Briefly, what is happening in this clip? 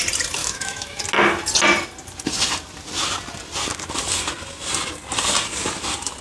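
Hand mixing and kneading soft, wet pizza dough of flour, egg, oil and water in a plastic tub: irregular squishing and scraping strokes.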